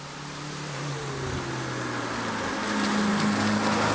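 Compound twin-turbo 2.0 L TDI diesel engine of a VW Beetle race car driving up the road, its note growing steadily louder over the first three seconds as the car approaches, then holding as it passes.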